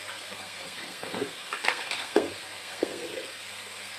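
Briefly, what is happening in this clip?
Onions, tomatoes and green chillies frying in oil in an aluminium karahi, a steady sizzle. A few short, sharp knocks from the metal slotted spoon against the pan break through it.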